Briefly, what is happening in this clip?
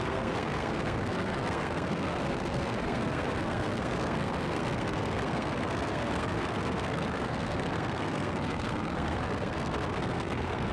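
Strong artificial wind from a disaster-centre typhoon simulator blowing over the microphone.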